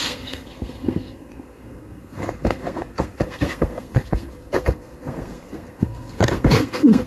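Kittens playing at a hoodie and its drawstring: scattered taps, scratches and fabric rustles, getting busier after a couple of seconds and ending in a louder cluster of knocks with a short low falling sound near the end.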